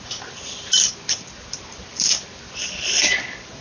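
A few faint, sharp clicks and light taps, about a second and two seconds in, from a watercolour brush being handled and moved onto a plastic paint palette.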